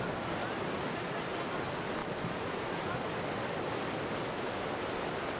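Whitewater rapids of the Durance river rushing steadily.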